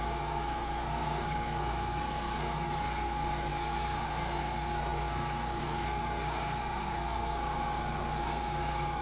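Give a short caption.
Small air compressor for an airbrush running with a steady hum and hiss.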